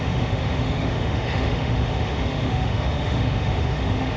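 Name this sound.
interval timer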